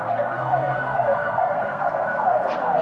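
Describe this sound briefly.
A siren sounding.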